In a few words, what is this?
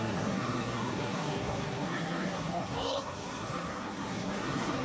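fire engine siren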